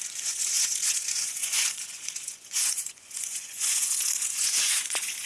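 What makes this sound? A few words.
footsteps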